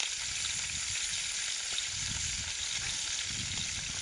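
Whole perch sizzling in oil in a frying pan over a campfire: a steady frying hiss with small crackles and pops.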